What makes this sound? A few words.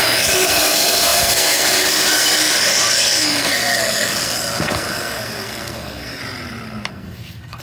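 track saw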